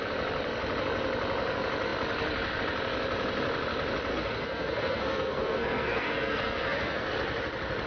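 Yamaha Factor 150 motorcycle's single-cylinder four-stroke engine running steadily while the bike rides along.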